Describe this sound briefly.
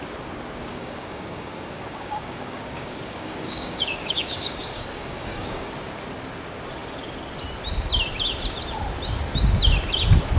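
Songbird singing in three bursts of quick, descending chirped notes, over a steady high-pitched hum.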